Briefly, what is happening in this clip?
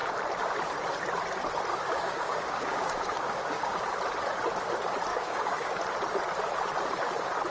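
Flowing river water rushing steadily, an even unbroken wash of sound.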